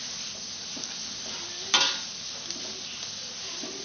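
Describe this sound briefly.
Mustard greens being stirred with a fork in an aluminium wok, over a steady sizzle and hiss of the little water in the hot pan.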